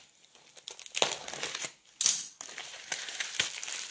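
Bubble-wrap mailer crinkling and rustling as it is handled and opened, in uneven bursts with short pauses, the loudest about a second in and just after two seconds.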